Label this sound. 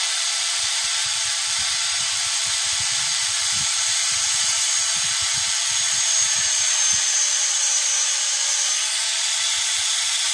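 dental drill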